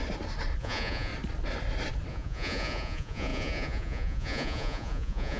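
A hiker breathing hard and fast, climbing a steep hill, in a quick, even rhythm of heavy breaths.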